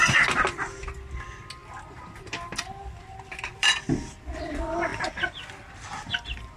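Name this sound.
chicken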